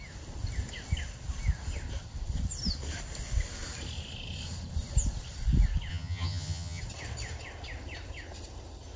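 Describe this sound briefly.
Wild birds singing and calling at dawn, with quick runs of short chirping notes repeating throughout.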